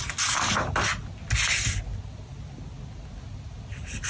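Paper rustling and scraping as a comic book page is turned by hand: a few quick rustles in the first two seconds, then almost quiet, with a faint brush of paper near the end.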